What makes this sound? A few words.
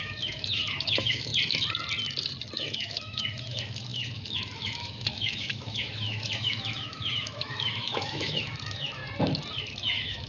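birds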